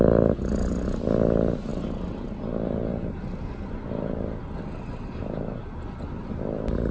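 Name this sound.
cat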